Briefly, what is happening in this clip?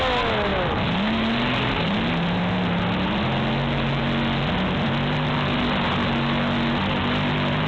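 Monster truck engine revving hard again and again, the pitch climbing and dropping as the throttle is worked, loud throughout.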